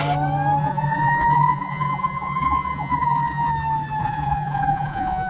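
Fire truck siren wailing, heard from inside the cab over the steady hum of the truck's engine. It makes one slow rise in pitch that peaks about halfway through, then slowly falls.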